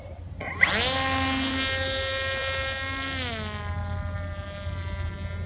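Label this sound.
RC plane motor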